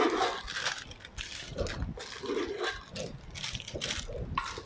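Plastic piping bag crinkling and rustling in irregular bursts as raspberry meringue is scooped into it from a stainless steel mixing bowl.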